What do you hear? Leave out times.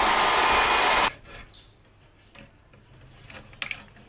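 Handheld hot-air blower running steadily on the mandolin's wooden top: a rush of air with a high steady whine.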